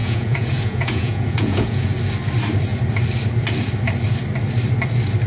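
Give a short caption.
Kimchi fried rice sizzling in a nonstick frying pan as a wooden spatula stirs and scrapes it.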